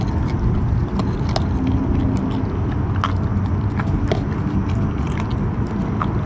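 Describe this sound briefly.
A raccoon crunching and chewing dry kibble from a metal bowl close by, a steady stream of small irregular clicks and crunches over a steady low hum.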